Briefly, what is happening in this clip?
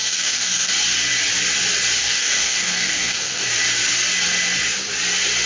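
Stick vacuum cleaner running.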